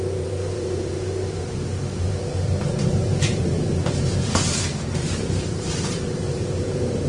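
Bristle brush laying oil paint on canvas: a few short scratchy strokes about halfway through, over a steady low hum.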